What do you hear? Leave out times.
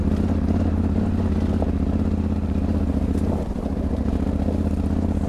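Adventure motorcycle's engine running as it is ridden over a stony dirt trail, its pitch climbing and easing off with the throttle a couple of times.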